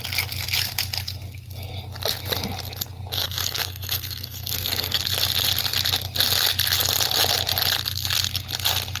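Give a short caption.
Foil candy wrapper being crinkled and peeled off a peanut butter cup by hand: a continuous run of small crackles and rustles that comes and goes, over a steady low hum.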